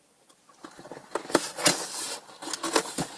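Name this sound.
cardboard packing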